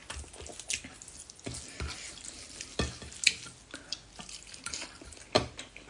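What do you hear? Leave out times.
Close-up mouth sounds of a person eating chicken and rice with her fingers.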